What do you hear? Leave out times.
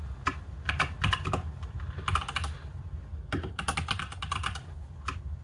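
Typing on a computer keyboard: rapid key clicks in bursts separated by brief pauses, over a low steady hum.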